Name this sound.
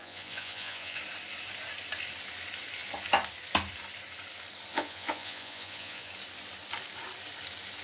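frying food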